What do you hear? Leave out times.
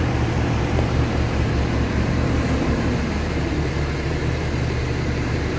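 Mobile crane's diesel engine running with a low, steady throb.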